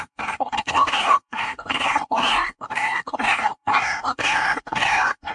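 White-breasted waterhen (ruak-ruak) calling in a rapid, unbroken series of rough, repeated calls, about two a second. This is a lure recording played to draw the birds to a trap.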